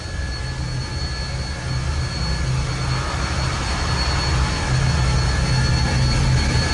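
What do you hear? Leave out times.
Cab noise of the Union Pacific Big Boy No. 4014, a 4-8-8-4 articulated steam locomotive, moving off slowly.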